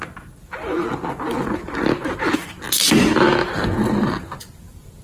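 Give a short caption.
A liquid-filled rubber balloon being gripped and tilted over a bowl.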